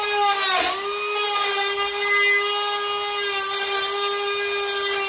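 Small high-speed rotary tool with a cutoff wheel whining steadily while it cuts through wire mesh, with a grinding hiss as the wheel bites. The pitch sags briefly about half a second in as the wheel loads up.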